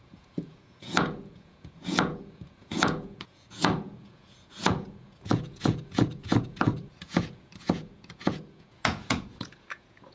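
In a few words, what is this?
knife chopping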